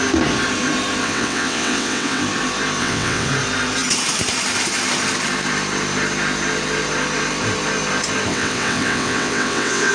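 Electric mill running for grinding glass into powder: a steady motor hum and whirr, with a brief hissing rush about four seconds in.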